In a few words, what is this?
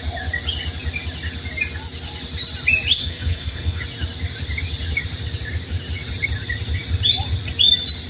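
rooster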